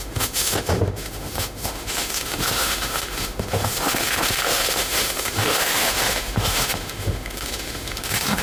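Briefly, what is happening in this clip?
Black plastic bag wrapping being slit with a utility knife and torn and crumpled away from a cardboard box, giving irregular crinkling and rustling.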